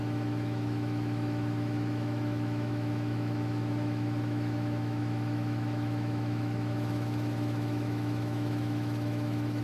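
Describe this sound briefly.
Diesel engine of a John Deere 544K wheel loader running steadily at idle.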